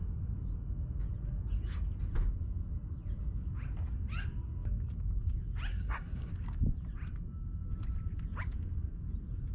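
Magpies calling from a tree: many short calls scattered through, over a steady low rumble, with two dull thumps about two and a half and six and a half seconds in.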